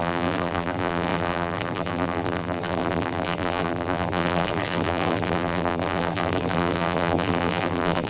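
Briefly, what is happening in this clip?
Vehicle driving slowly along a rough dirt and gravel road: steady engine and tyre noise heard from inside the cab, with scattered light knocks and crunches from the road surface.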